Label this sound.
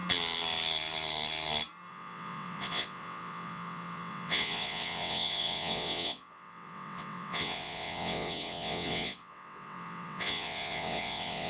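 rotary tool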